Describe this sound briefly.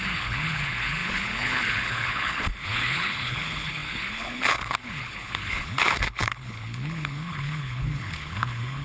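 Jet ski engine revving up and down over and over as the craft rides across choppy waves, under heavy wind and spray rush on the camera microphone, with several sharp knocks of the hull hitting the water.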